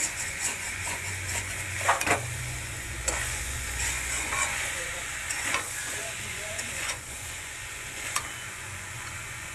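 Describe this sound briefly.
Cauliflower, baby corn and other chopped vegetables sizzling in a wok while a metal spatula stirs them, scraping and clicking against the pan now and then. A low steady hum runs underneath.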